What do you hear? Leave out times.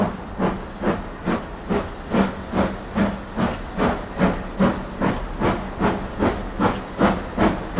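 Steam locomotive working a train.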